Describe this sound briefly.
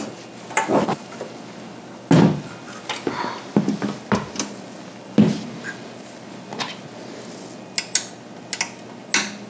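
Metal hardware on a quilting-frame carriage being handled.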